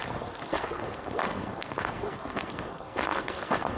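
Footsteps crunching on the gravel and loose stones of a dry creek bed, a step every half second or so.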